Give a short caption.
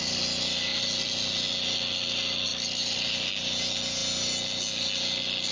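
Handheld angle grinder running steadily, its disc grinding into the steel frame of a disk's broken undercarriage wheel mount to V out the crack for welding.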